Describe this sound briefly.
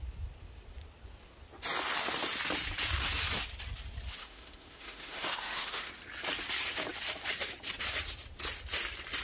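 Aluminium foil crinkling and crumpling as it is handled, folded and wrapped by hand.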